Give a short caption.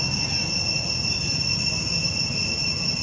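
A steady, high-pitched whine that holds one pitch and never changes, over a low background rumble.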